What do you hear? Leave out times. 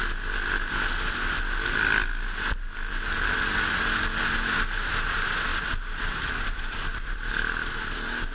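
KTM dirt bike engine running under way at riding speed, the revs rising and falling with the throttle, with brief dips in the sound now and then.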